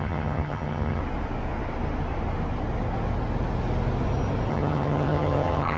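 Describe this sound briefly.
Road and engine noise of a car driving on a city street: a steady low rumble that grows gradually louder.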